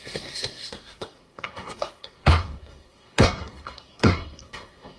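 Laughter trailing off, then three loud, sharp knocks or thumps about a second apart, with a few lighter taps between them.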